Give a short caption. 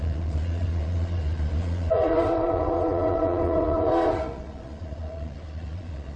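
Amtrak GE Genesis locomotive's multi-note air horn playing a horn show.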